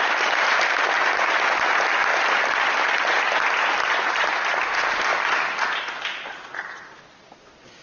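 Audience applauding, a dense patter with a few loud, sharp claps close by standing out; the applause dies away about six and a half seconds in.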